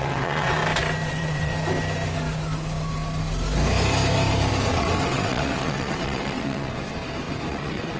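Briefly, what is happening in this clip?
A car engine running with a low, steady hum.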